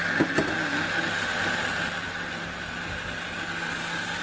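Countertop electric blender running steadily, blending a pink beetroot juice, with two brief knocks about half a second in.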